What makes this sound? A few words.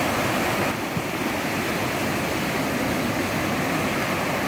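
ocean waves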